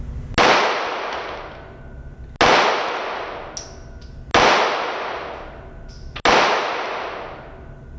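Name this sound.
handgun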